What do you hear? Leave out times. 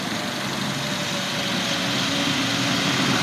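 Road traffic: a queue of cars idling.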